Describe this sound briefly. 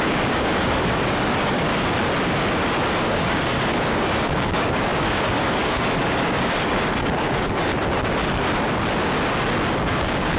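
Loud, steady wind buffeting the phone microphone on the bow of a boat under way.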